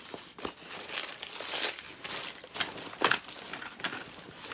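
Plastic packaging crinkling and crackling as it is handled, in irregular bursts with a sharper crackle about three seconds in.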